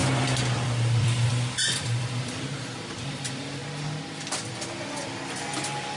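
A steady low hum, loudest for the first two seconds and then fading, with scattered clicks and knocks and one brief high chirp about two seconds in.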